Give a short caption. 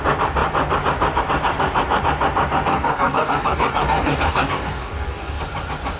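SECR O1 Class 0-6-0 steam locomotive working under steam, its exhaust beating in a fast, even rhythm as it approaches.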